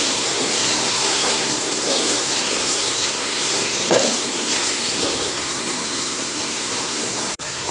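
Chicken pieces and fried onions sizzling steadily in hot oil in a wok while being fried light golden, with a brief scrape of a wooden spatula about four seconds in.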